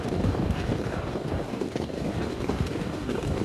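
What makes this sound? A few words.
horse hooves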